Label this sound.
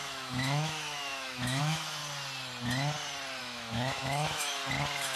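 brushcutter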